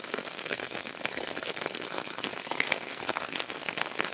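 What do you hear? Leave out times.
Heavy rain falling steadily on wet paving, a dense even hiss of countless drops splashing on the ground.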